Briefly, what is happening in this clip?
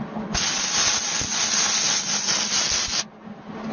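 Hobart wire-feed welder laying weld beads on the steel tubing of a bumper swing arm.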